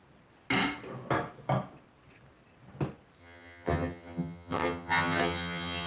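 A ceramic ramekin and metal spoon clattering as they are picked up and set down: a sharp knock about half a second in, then a string of clinks and knocks, with a rushing hiss under the clatter over the last two seconds.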